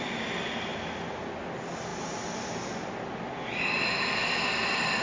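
Slow, deep breathing during a held yoga pose, as rounds of breath: three breath sounds, a soft one at the start, a higher, thinner one about two seconds in, and a louder, longer one starting a little past halfway.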